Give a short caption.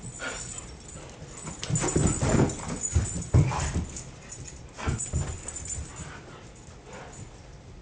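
Greyhounds playing over a plush toy: irregular scuffling and knocks of paws and bodies.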